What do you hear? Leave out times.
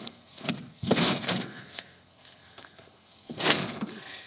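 Bull nosing and rubbing its head in dry grass and dirt at close range: a few rough rustling bursts.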